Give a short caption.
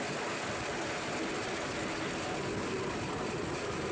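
5-inch gauge live steam Duchess class model locomotive running along the track under way, heard from the footplate: a steady, loud running noise of the engine and its wheels on the rails.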